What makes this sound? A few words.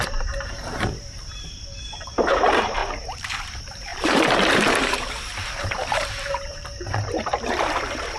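kayak paddle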